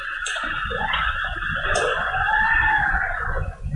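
A few sharp computer mouse clicks, one about half a second in and another about two seconds in, over a steady low background hum.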